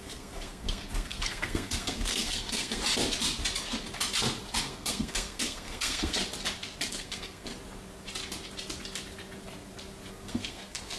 Sound effects > Animals
Dog claws on vinyl flooring
Medium Cockapoo dog walking on vinyl flooring. Sound of claws hitting floor.